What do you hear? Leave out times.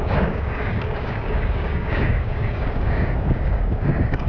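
Wind rushing over the microphone with the steady rumble and scattered knocks of a cyclocross bike ridden fast over rough ground.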